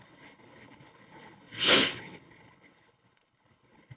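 A single short rush of breath from a person close to the microphone, about two seconds in, over faint background.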